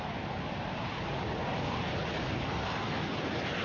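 F-15 fighter jet's twin turbofan engines accelerating it down the runway on its takeoff roll: loud, steady jet engine noise, growing louder toward the end.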